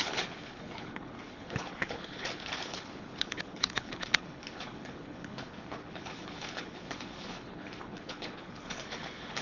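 Newspaper ad sheets rustling and crackling as a cat rolls and squirms on them, in scattered runs of small crackles with the sharpest one about four seconds in, over a steady faint hiss.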